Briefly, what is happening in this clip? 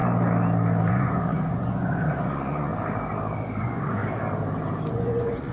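Light aircraft flying over at a distance.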